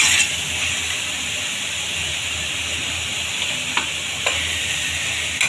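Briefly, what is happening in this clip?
Masala paste sizzling as it fries in oil in a pan, with a spatula stirring and scraping it in quick repeated strokes.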